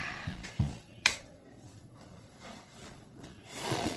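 Handling noise from a person moving close to the microphone: a loud bump at the start, two more knocks about a second in, then cloth rustling that grows near the end.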